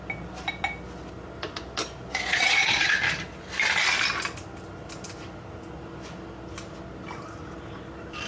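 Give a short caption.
Cold coffee being made in a ribbed drinking glass.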